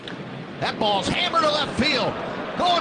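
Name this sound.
crowd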